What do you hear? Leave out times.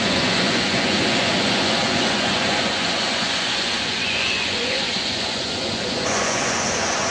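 Ocean surf breaking and washing ashore, a loud, steady rush of water, with indistinct distant voices now and then.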